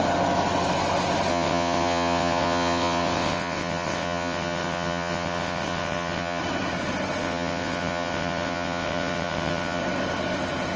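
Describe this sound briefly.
Hydraulic firewood processor running under power: a steady mechanical drone from its drive and hydraulic pump.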